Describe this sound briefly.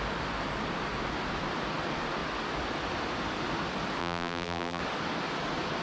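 Steady rushing of river water flowing, an even hiss with no breaks or separate sounds.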